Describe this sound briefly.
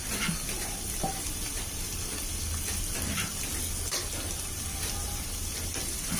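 Steady sizzling hiss and low hum from the biryani pot on the stove, with a few sharp clicks.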